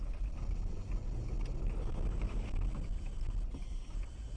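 Car interior road and engine noise picked up by a dashcam while driving on a snow-covered road: a steady low rumble with light scattered ticks.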